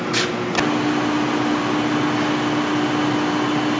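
CCI Citron surface grinder running with a steady machine hum, a short hiss near the start, and a sharp click just under a second in, after which the hum's tone settles slightly lower.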